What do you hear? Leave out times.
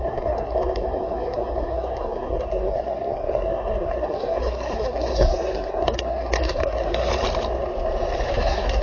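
G scale model train running along garden track, heard up close: a steady mechanical whirr from its motor and gearing, with wheel clicks and rattle over the rails.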